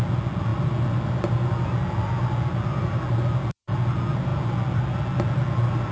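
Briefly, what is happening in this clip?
Steady low rumble.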